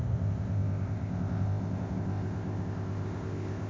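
Honda EB12D diesel generator with a Kubota engine running steadily, a constant low drone.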